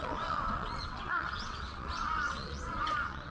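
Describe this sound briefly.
Birds calling in the park trees, many short overlapping calls.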